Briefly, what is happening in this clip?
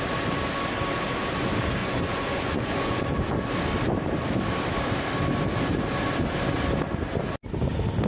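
Wind buffeting the microphone on the open deck of a moving cruise ferry, over a steady low rumble of the ship and water.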